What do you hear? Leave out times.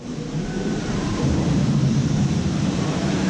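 A loud, steady, train-like mechanical rumble with rattling.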